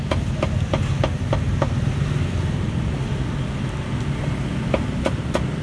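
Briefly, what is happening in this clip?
Meat cleaver chopping crispy roast pork on a round wooden chopping block.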